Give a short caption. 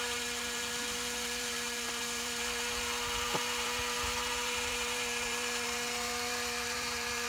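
Small electric motor and gearbox of a model two-wheel tractor's winch, whining steadily as it reels in the line.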